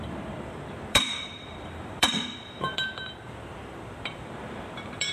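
Steel parts clinking and knocking on the open chain case and roller chain of a rotary tiller: two loud, ringing metallic strikes about a second apart, then several lighter clinks.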